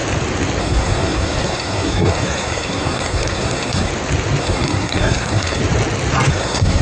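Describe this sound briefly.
Wood fire crackling in a small portable camp stove with its firebox door open.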